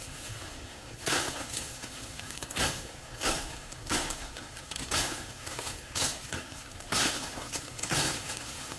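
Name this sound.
clicks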